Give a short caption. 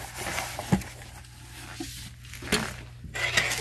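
Handling noises of unpacking: plastic wrapping rustling and crinkling, with short knocks and light clinks as a wrapped item is lifted out of a cardboard box and set on a table. A low steady hum runs underneath.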